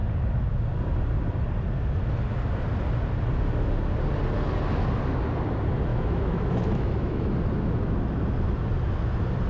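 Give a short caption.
Motorbike riding along a road: steady engine, tyre and wind noise.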